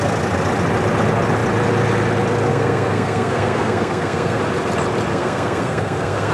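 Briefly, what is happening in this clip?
Vintage Maudslay diesel lorry engines running steadily as the lorries move slowly at low speed.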